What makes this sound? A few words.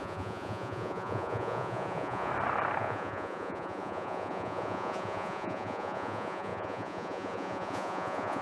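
motorcade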